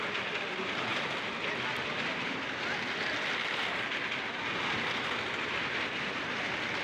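Cars circling the vertical wooden plank wall of a Well of Death, their engines running continuously in a steady loud din, with crowd voices mixed in.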